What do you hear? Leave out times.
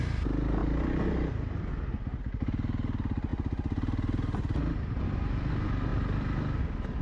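Honda CRF300 Rally's single-cylinder engine working hard as the bike is ridden over a rough, rocky trail, the revs rising and falling continually.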